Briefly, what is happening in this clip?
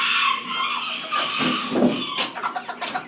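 Miniature bantam chickens calling.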